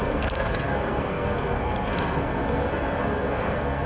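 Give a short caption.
Steady engine and road noise heard inside a delivery truck's cab while it drives, a low rumble throughout.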